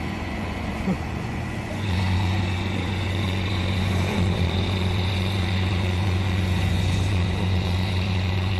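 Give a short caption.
Tractor engine running steadily under load in a muddy paddy field.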